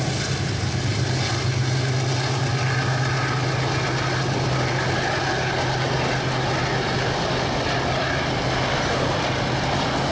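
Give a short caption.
KiwiRail diesel-electric locomotive working at full power, its engine running with a steady deep drone.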